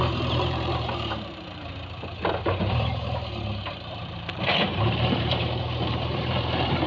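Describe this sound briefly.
JCB backhoe loader's diesel engine running and revving in several long surges as the front bucket pushes and scoops rocky rubble, with stones clattering against the steel bucket.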